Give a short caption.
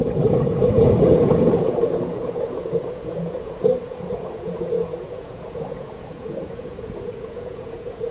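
Scuba diver's regulator breathing, heard underwater.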